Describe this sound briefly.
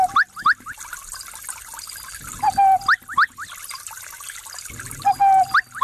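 A person imitating a Tanzanian bird's call.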